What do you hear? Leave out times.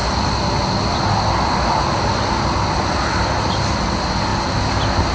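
Outdoor farm ambience: a steady low rumble of wind on the microphone under a constant high-pitched insect drone, with a few faint ticks.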